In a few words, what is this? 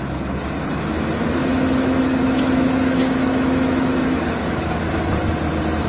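excavator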